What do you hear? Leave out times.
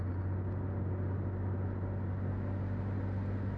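Mercedes-Benz W124 on the move.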